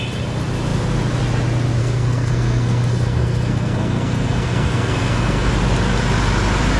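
Street traffic noise with a motor vehicle's engine running: a steady low drone under a broad rush of traffic that builds over several seconds and drops off suddenly near the end.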